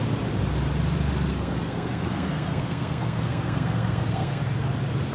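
Street traffic ambience: a steady rumble of road traffic with a low engine hum.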